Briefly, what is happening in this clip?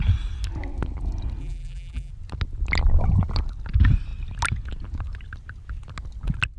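Water sloshing and gurgling around a camera held underwater, over a low rumble, with scattered clicks and irregular swells of swishing noise.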